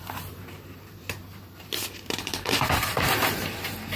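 Paper pages of a booklet being leafed through: a few faint handling clicks at first, then a quick run of rustling page turns from about halfway in.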